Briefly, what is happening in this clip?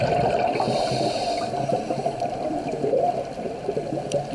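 Muffled underwater bubbling and gurgling of a scuba diver's breathing, heard through a camera housing.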